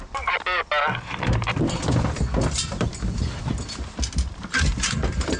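Hounds whining with a wavering pitch in a truck-mounted metal dog box, then a run of metallic clanks and rattles from the box's latches and doors as they are worked open.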